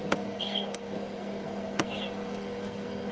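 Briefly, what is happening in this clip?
Steady electrical mains hum. About half a dozen sharp clicks are scattered through it, along with a few faint, short high chirps.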